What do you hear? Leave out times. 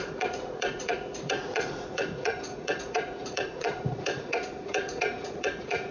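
Small spring-driven striking clock's movement ticking with a quick, even beat.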